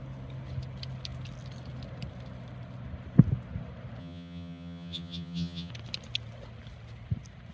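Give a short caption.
A low, steady engine-like hum runs under the scene, with scattered sharp thumps and light water sounds from dogs wading in the shallows at a pond's edge.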